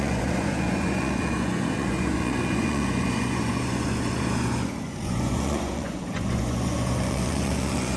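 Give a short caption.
JCB backhoe loader's diesel engine running steadily under load while the machine works soil.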